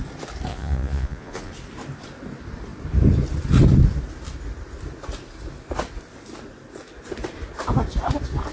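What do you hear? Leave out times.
Scuffs, knocks and handling rumble as a person clambers up onto a low brick wall.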